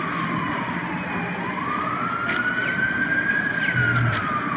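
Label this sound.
siren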